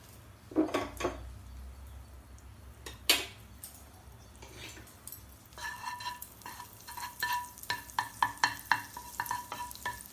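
Wooden spatula knocking and scraping in a non-stick kadhai as butter melts and begins to sizzle. A few separate knocks come first, then from about halfway through a quick run of clicks of the spatula against the pan, with a faint ringing tone.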